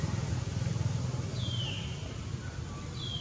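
Steady low rumble with a high, falling whistled call repeated three times, about a second and a half apart.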